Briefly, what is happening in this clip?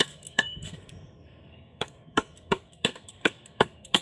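Scales being scraped off a whole bhetki (barramundi) drawn along the edge of a bonti blade.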